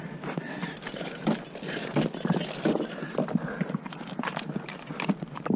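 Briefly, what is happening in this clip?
Ice axe picks swung and struck into snowy water ice, a run of irregular sharp hits with crunching of ice and snow.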